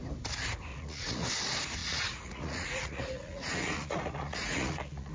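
A curry brush scrubbing a horse's dirty coat in several short, irregular strokes, each a brief hissing rasp.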